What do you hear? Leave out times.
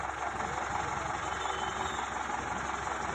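Crane engine running steadily.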